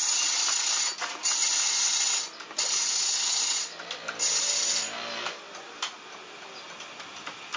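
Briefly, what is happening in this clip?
Woodworking tools in a carving workshop.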